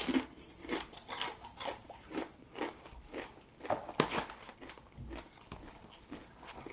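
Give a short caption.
A man chewing food close to the microphone, with many short wet mouth clicks.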